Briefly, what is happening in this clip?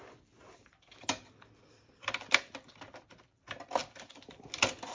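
Bursts of rapid clicking and rattling as power-supply cables are worked loose from the motherboard in a small-form-factor desktop PC's metal case, with plastic connectors and metal parts knocking.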